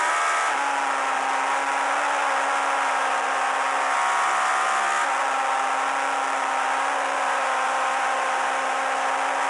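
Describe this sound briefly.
Suzuki GSX-R1000 race bike's inline-four engine running hard at high revs, heard from onboard. Its pitch glides and steps a few times, over steady wind rush.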